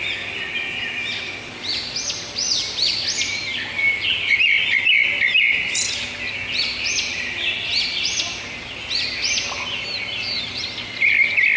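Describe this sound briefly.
Forest birds calling.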